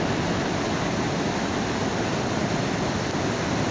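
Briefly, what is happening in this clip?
Rushing mountain stream: a steady, even rush of water.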